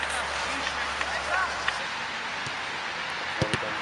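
Outdoor ambience at a football match: faint, distant players' voices, with two short thumps close together near the end.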